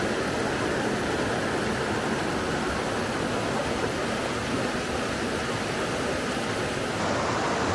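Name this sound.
river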